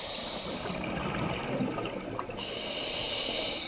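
Scuba diver breathing through a regulator underwater: a hissing inhale that ends about a second in, a burble of exhaled bubbles, then another, longer hissing inhale from about two and a half seconds on.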